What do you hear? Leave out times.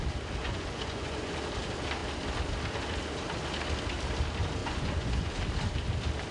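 Recycling-plant machinery running: conveyor belts and aggregate-processing equipment making a steady low rumble and hiss, with a faint hum and an occasional click.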